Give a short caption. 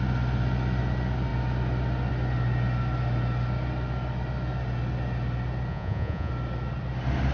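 Kubota L4508 tractor's diesel engine running steadily under load as it pulls a disc harrow through stony soil.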